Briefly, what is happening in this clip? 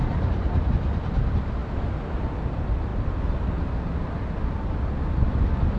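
Steady road and traffic noise of a car driving in city traffic: a low rumble under an even hiss.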